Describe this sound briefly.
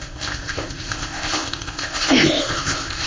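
Small plastic bags of diamond painting drills crinkling and rustling as hands shuffle them across the kit's canvas.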